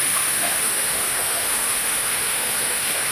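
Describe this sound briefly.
Steady hiss of water spraying from a naga statue's water-spouting mouth and splashing down.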